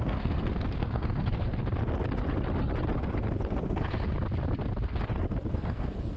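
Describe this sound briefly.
Heavy wind rushing over the microphone of a bass boat running at speed, with the boat's motor and water rushing along the hull underneath.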